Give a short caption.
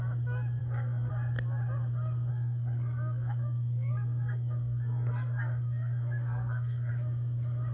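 A flock of Canada geese flying overhead, honking.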